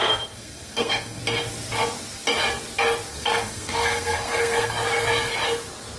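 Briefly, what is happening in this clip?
Flat metal spatula spreading sizzling, foaming butter across a hot nonstick tawa.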